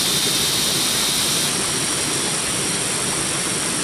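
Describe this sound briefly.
Shallow rocky stream rushing over rapids, a steady hiss of water.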